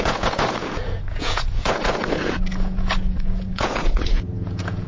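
A string of pistol shots fired outdoors, some in quick pairs and runs, a dozen or so in all. A steady low tone comes in beneath them about two and a half seconds in.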